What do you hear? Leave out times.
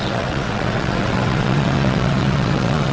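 Street traffic.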